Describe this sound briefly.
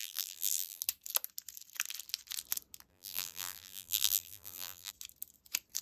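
Crinkly plastic lollipop wrappers being peeled and torn off the candy balls by hand.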